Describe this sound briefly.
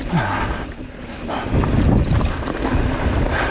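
Mountain bike descending a loose, rocky trail: tyres crunching over gravel and stones, with a constant clatter of small knocks and rattles from the bike, and wind buffeting the camera microphone.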